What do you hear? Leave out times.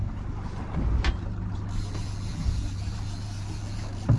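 Boat motor running steadily at idle, a low even hum.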